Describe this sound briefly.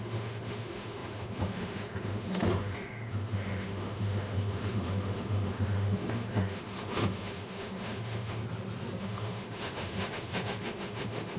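Soapy steel wool scrubber rubbing back and forth over a glass-top gas stove, its burner cap and knobs: a steady, scratchy scrubbing.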